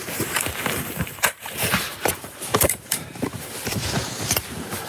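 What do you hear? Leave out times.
Handling noise from a phone's microphone: irregular rubbing, scraping and clicks as the phone is moved about and brushes against shirt fabric.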